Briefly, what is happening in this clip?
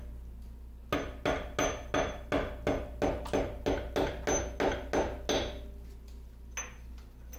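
Mallet blows on the cast-iron change-gear end of a 1950 LeBlond Regal lathe.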